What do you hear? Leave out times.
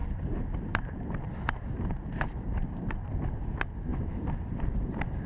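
Running footsteps on a dirt trail.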